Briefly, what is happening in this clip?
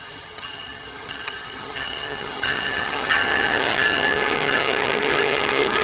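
Amtrak Siemens SC-44 Charger diesel locomotive and its passenger cars pulling into a station, growing steadily louder as the train draws close and passes alongside.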